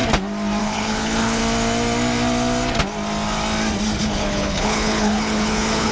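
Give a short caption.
Renault Clio Williams rally car's four-cylinder engine heard from inside the cabin at full throttle. The pitch climbs through each gear and drops sharply at each of several quick upshifts.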